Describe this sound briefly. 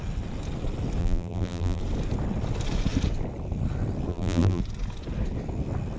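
Downhill mountain bike rolling fast over a dirt trail: a steady rumble of knobby tyres and wind rushing over the camera's microphone, with the frame and chain rattling and several sharp knocks as the wheels hit bumps.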